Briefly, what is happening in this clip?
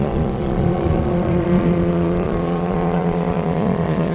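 Moki S215 radial engine of a large-scale RC Bücker Bü 133 Jungmeister model biplane running in flight.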